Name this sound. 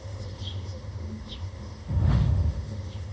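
frying pan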